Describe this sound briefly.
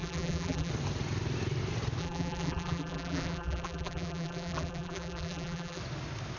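Steady street-traffic rumble with motorcycle engines, heard from a moving horse-drawn andong carriage.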